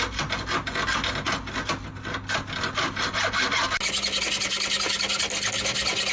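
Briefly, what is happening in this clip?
Hand file rasping on steel in quick repeated strokes, cleaning up a cut steel edge.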